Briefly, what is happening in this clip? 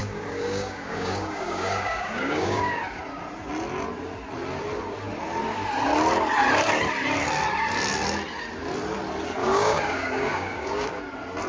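Muscle cars doing burnouts and donuts, more than one at a time: engines revving up and down again and again, with tires squealing and skidding on the asphalt.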